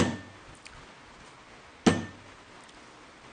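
Two sharp knocks about two seconds apart, each with a short ring, struck deliberately by a lecturing Buddhist monk as a Seon teaching gesture: the sound is made so the listeners will ask who it is that hears it.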